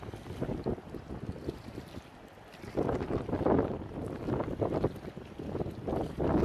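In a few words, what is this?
wind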